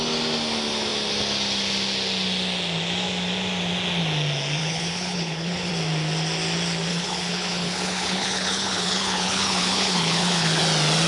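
Turbocharged diesel limited pro stock pulling tractor at full throttle under load during a pull. It is a loud, steady engine drone whose pitch sags slightly about four seconds in, with a high hiss building towards the end before the sound drops off suddenly.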